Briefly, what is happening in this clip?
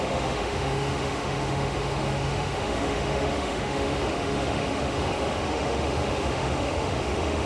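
Tokyu 8500 series train's Hitachi traction motors whining as the train accelerates.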